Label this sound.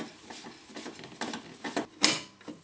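earth clamp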